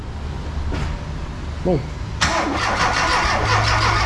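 A Ford car engine cranked by its starter motor, beginning suddenly a little past halfway through, on its first start after a cylinder-head job. It is not yet catching: the fuel pump still has to build pressure after the injectors were taken out.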